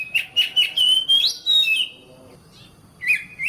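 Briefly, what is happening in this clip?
Oriental magpie-robin singing.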